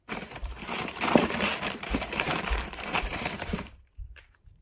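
Small screw-lid jars clicking and rustling against paper bags and cardboard as they are set down in a shipping box. The handling noise stops about four seconds in.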